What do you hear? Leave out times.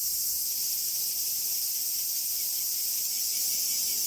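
A chorus of cicadas buzzing steadily, a dense high-pitched drone.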